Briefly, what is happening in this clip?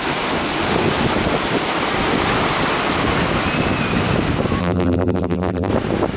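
Ocean surf washing and churning around rocks, a steady rushing of water, with wind buffeting the microphone.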